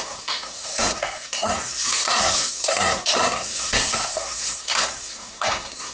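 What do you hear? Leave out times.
Wooden spatula stirring and scraping sliced onions around an aluminium pot, with a light sizzle of the onions frying in a little oil as they begin to brown.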